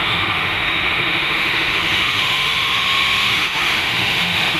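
Engine of construction machinery running steadily at constant speed during a concrete slab pour: an even drone with a low note and rapid, regular pulsing.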